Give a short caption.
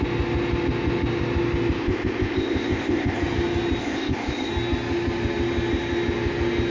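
Force/2 insulation vacuum machine running steadily with cellulose in its drum: a constant motor hum with a fast, even low pulsing underneath.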